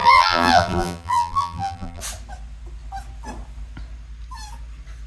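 Australian Shepherd puppies whining and yipping in high, wavering cries, densest in the first second or so, then trailing off to a few faint whimpers.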